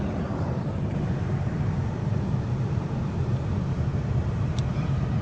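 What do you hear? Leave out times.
Low, steady rumble of passing road traffic and an engine running nearby.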